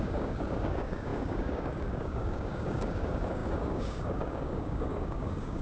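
Steady rumble of a motorcycle on the move: engine and road noise mixed with wind buffeting on the rider's microphone.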